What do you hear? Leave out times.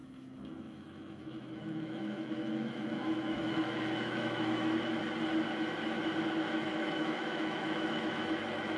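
Repaired Sparta e-bike hub motor, converted from a 24 V rear hub to a 36 V front hub, spinning its wheel free on a stand with a steady electric whine of several pitches.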